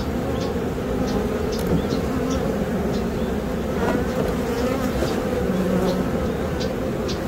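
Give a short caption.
Honeybees buzzing around their hive in a steady low hum, with faint scattered high ticks and a couple of sharper clicks.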